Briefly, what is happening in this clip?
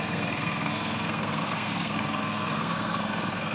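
Eicher 188 18 HP mini tractor's diesel engine running steadily under load as it pulls a loaded trailer.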